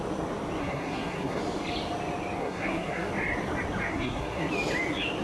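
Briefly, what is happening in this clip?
Birds chirping in short, quick phrases over a steady background hiss of outdoor ambience.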